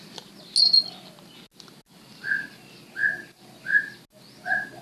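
A bird calling: four short, evenly spaced notes, about one every three-quarters of a second, in the second half. About half a second in there is a brief, sharp high chirp, which is the loudest sound.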